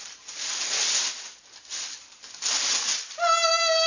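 Tissue paper rustling and crinkling as it is pulled back from a box, then, about three seconds in, a woman's long, high-pitched excited squeal, held steady.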